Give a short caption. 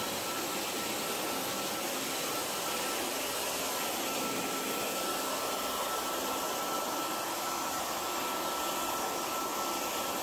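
Corded electric leaf blower running steadily at full speed, a rush of air with a constant high whine, blowing debris across the floor.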